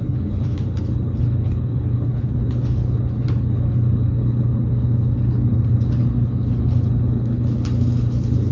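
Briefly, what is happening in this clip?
Electric limited express train pulling away from the station, heard from inside the passenger car. A steady low rumble grows gradually louder.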